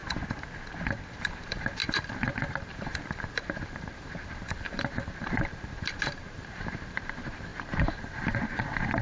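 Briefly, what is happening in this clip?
Mountain bike rattling and knocking irregularly as it rolls over a rough gravel and grass trail.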